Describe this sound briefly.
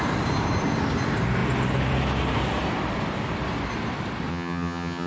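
A vehicle passing.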